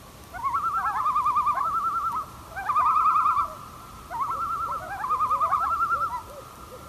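A group of coyotes howling and yipping: wavering, quavering howls over short rising yips, in several bouts that die away near the end.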